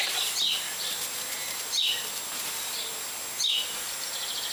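A small bird calling: a short, high, downward-sliding chirp, repeated about every second and a half.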